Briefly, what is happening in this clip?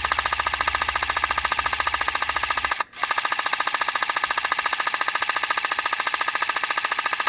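Airsoft electric support machine gun with a box magazine firing on full auto.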